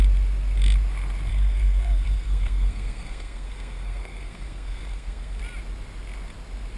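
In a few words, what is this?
wind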